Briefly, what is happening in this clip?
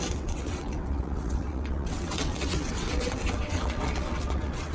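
Light rustling with scattered small crackles as a hand handles the leaves of a Calathea orbifolia, whose leaves are drying out from too little humidity.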